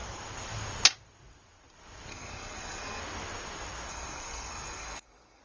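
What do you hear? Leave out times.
Steady background hiss, with faint clicks of a steel O-ring pick working at a pressure washer pump's piston housing to pry out its seals.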